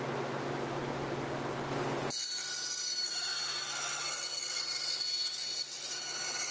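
Forrest Model 236 high-speed vertical bandsaw, with a 3/4-inch, 6-teeth-per-inch hook-tooth carbon-steel blade running at about 3,000 feet per minute, cutting through a bathtub composite of acrylic, wood and fiberglass. A steady hum gives way, about two and a half seconds in, to a high-pitched ringing whine as the blade bites into the material. The whine cuts off abruptly near the end as the cut finishes.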